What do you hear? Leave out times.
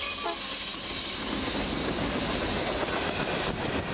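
Freight train passing close by.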